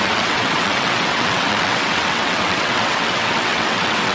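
Small mountain-creek waterfall cascading over rocks: a steady, unbroken wash of falling water.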